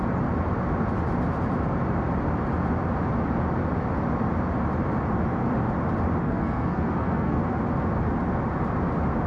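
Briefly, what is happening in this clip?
Embraer E145 regional jet in flight, heard from inside: a steady, unbroken rush of airflow and turbofan engine noise with a low hum.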